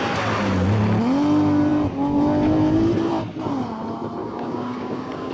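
BMW E30 rally car's engine at full throttle on a stage: the pitch falls into a gear change about half a second in, climbs hard, breaks briefly, climbs again, then drops as the throttle comes off and settles at a lower pitch. The sound cuts off suddenly near the end.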